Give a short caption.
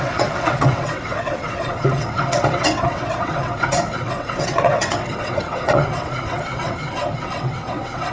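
Wire whisk scraping and clicking rapidly against a stainless steel saucepan as flour is whisked into hot melted butter to make a roux, over a light sizzle.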